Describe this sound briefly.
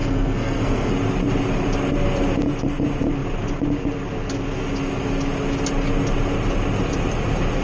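Tractor diesel engine running, heard from inside the cab, with frequent small knocks and rattles.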